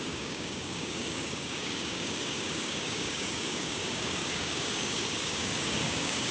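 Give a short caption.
Ocean surf washing over flat rocks at the water's edge.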